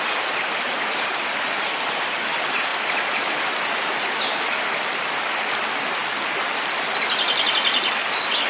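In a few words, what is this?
stream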